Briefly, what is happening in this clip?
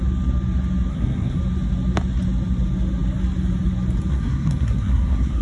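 Airliner cabin noise as the jet taxis after landing: a steady low rumble.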